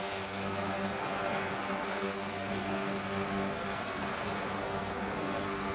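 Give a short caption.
CASA C212's twin Garrett TPE331 turboprop engines running as the aircraft taxis on the ground.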